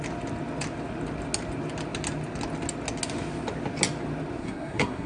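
Screwdriver backing the long mounting screws out of the inside of a deadbolt: faint, irregular light metallic clicks and ticks, with two sharper clicks in the second half.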